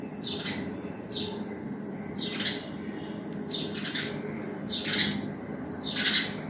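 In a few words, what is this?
bird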